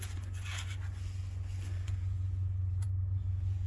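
A steady low rumble, with a few light rustles and knocks in the first two seconds and a faint click about three seconds in.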